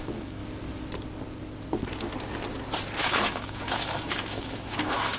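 Hands heaping and pressing loose cornstarch into a mound on aluminium foil: soft crunching of the powder and crinkling of the foil, in irregular bursts starting about two seconds in.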